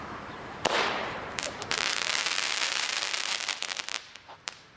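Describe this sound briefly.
Black Cat Paratrooper Smoke Screen firework.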